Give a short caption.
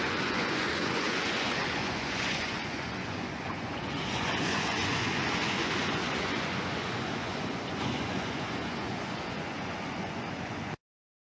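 Ocean surf washing up on a sandy beach: a steady wash of water with three louder surges as waves break and rush in.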